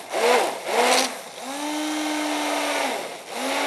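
Hand-held immersion blender running in a plastic quart container, puréeing a liquid herb marinade of cilantro, mint, lemon juice and olive oil. Two short pulses come first, then two longer runs of a couple of seconds each at a steady hum, with a brief stop between them.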